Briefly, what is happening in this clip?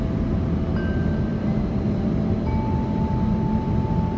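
Steady low rumble of outdoor city background noise.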